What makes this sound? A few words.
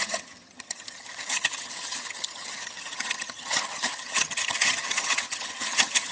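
leaves rustling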